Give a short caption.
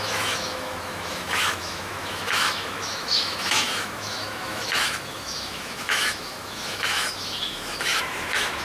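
Kitchen knife slicing tomatoes on a wooden cutting board.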